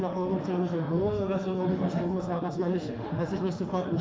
Ein Bild macht durch, Der Kanal, Weisestr. - Ein Bild macht reden, Der Kanal, Weisestr. 59
Samstag Abend. Nach 24 Stunden hängt das Triptychon. Es dringt von der Wand durch das Schaufenster auf die Straße. Die Gäste kommen. Das Bild macht reden.
Deutschland, European Union